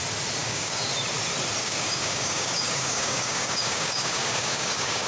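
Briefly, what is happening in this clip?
Steady rushing water of a waterfall, an even hiss.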